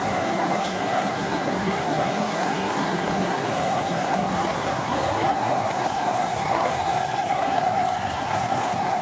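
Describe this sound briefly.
Radio-controlled scale construction machines, two Hamm H 20i road roller models among them, running steadily: a constant engine-like hum with a whine on top.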